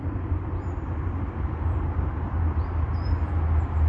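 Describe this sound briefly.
Small birds chirping and calling in short scattered notes over a steady outdoor hiss.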